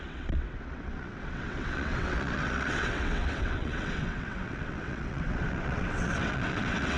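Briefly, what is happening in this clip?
Wind rushing over the camera microphone in flight under a tandem paraglider, swelling and easing as airspeed changes.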